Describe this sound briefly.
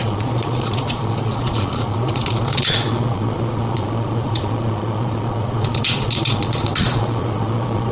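Sharp clicks from a long-neck utility lighter being worked in the hand.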